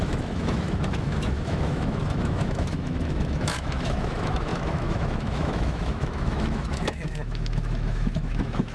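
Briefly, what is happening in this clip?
Corsa 1.5 diesel driving on a gravel dirt road, heard from inside the cabin: the engine drones under loud tyre rumble, with many small knocks from stones.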